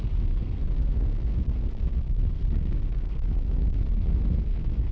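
Steady wind rush buffeting the microphone of a sport motorcycle riding at about 40 mph, with the bike's engine running underneath.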